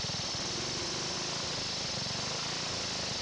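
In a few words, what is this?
small engine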